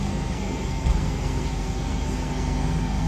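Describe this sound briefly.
Cabin running noise of a Class 323 electric multiple unit under way: a steady low rumble with a faint steady whine.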